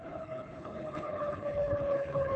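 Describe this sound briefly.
Outdoor tornado warning siren sounding a long wail.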